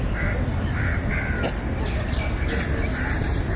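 Short harsh animal calls repeating in quick succession, two to three a second, over a steady low outdoor rumble.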